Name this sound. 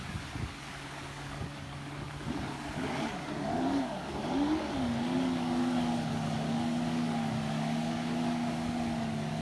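jet ski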